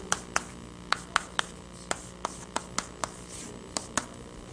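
Chalk tapping and clicking against a blackboard while writing: a quick, irregular string of sharp taps, roughly two or three a second.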